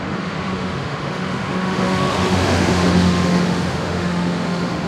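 Street traffic: a vehicle passes by, its hiss swelling about one and a half seconds in and fading again, over a steady low engine hum.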